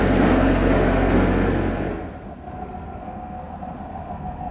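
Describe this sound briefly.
John Deere tractor diesel engines running steadily while picking and hauling ear corn, heard in several clips that cut abruptly from one to the next.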